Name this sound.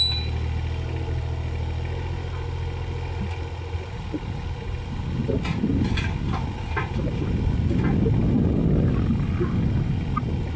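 mini excavator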